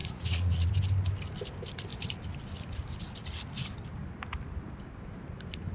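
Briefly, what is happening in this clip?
Gray squirrel rummaging in dry leaf litter close to the microphone: repeated bursts of crackling rustles and scratchy clicks, over a steady low rumble.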